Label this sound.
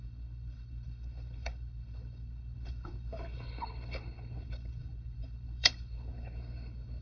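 ceiling fan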